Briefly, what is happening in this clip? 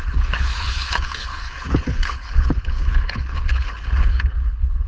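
Hockey skates carving and scraping on outdoor rink ice in repeated swishing strides, with sharp clacks of sticks and puck throughout, over a steady low rumble on the helmet camera's microphone.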